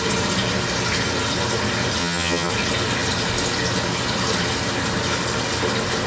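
Water running steadily from a kitchen tap into a large cooking pot as it fills.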